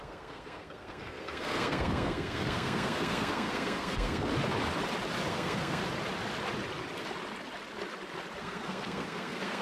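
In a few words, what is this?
sea waves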